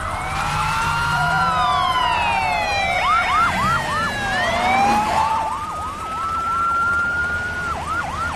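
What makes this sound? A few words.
police siren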